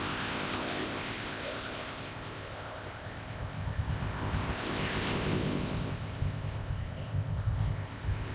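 Small waves breaking on a sandy beach: a steady wash of surf that swells to its loudest about five seconds in.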